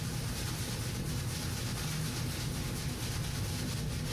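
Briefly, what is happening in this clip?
Shaving brush scrubbing soap in circles over a bearded face, a steady brushing sound of bristles on skin and beard, with the soap spread still thick before water is added. A low steady hum sits underneath.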